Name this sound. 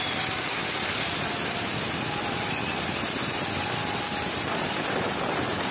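firework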